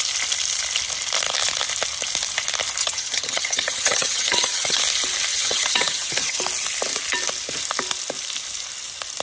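Fresh curry leaves sizzling and crackling in hot sunflower oil with mustard seeds, ginger and garlic, with many sharp pops over the hiss. In the second half a spoon stirs the pan, clinking against the metal about twice a second.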